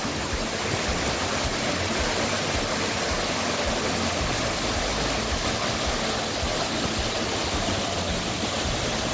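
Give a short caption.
Steady rush of falling water from a mountain waterfall and its small cascades, a dense even noise.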